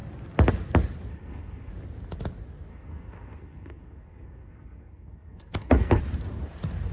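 Aerial firework shells bursting. Two sharp booms come just under a second in, two fainter cracks follow at about two and a half seconds, and another cluster of booms comes about six seconds in, with a low rumble between them.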